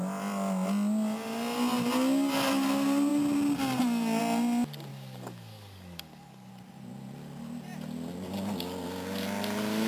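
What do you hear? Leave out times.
Rally cars driven flat out on a special stage, one after another. Each engine revs high as it accelerates past, its pitch climbing and dropping back at gear changes and lifts. The sound breaks off abruptly between cars several times.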